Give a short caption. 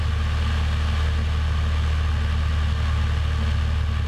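Light single-engine propeller airplane in cruise flight: a steady, unchanging engine and propeller drone with rushing air, heard from a camera mounted outside beneath the fuselage.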